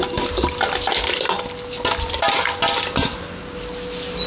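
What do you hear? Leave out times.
A spoon clinking and scraping against metal pots and bowls as the masala-coated mutton pieces are tipped into a pressure cooker.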